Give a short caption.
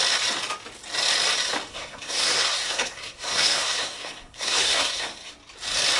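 Hand chain hoist being pulled hand over hand under a heavy load.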